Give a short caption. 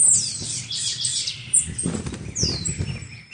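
Hummingbirds at sugar-water feeders: many short, high, downward-sweeping chirps and squeaks in quick bouts.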